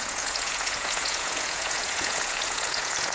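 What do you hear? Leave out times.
Jackfruit slices deep-frying in hot oil in a wok: a steady sizzle with fine crackling.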